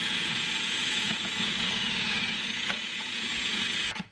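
Food processor motor running loud and steady while cabbage is pushed down the feed tube and shredded, then switching off abruptly near the end.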